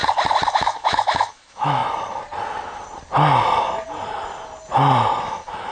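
An airsoft gun firing a quick string of about ten shots, about five a second, for roughly two seconds. Then the player breathing hard, with three loud voiced exhalations about a second and a half apart, each falling in pitch.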